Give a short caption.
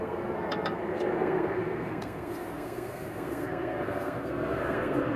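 Steady drone of an aircraft passing overhead, growing louder.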